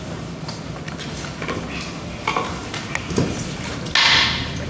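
Scattered light knocks and footfalls of actors moving on a stage. About four seconds in there is one loud sudden bang that fades over most of a second, followed by a smaller knock.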